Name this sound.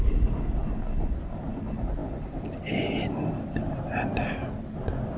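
brush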